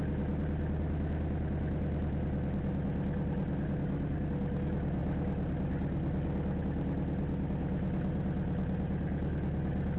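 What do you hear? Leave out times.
Mercedes-Benz G-wagen's engine and drivetrain running, heard from a camera mounted under the chassis by the front wheel.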